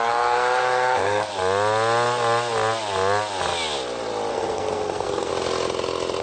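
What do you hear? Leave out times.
Large two-stroke chainsaw running at high revs while cutting a big bengkirai hardwood log.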